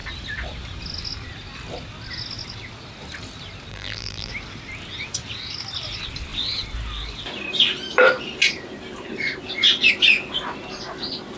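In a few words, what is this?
birds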